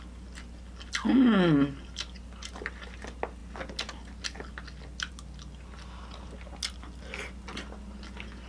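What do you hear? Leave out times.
Close-up eating sounds: shellfish shells cracking and snapping.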